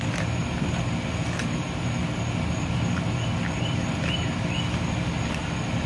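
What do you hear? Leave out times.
A wolfdog chewing raw chicken on the bone.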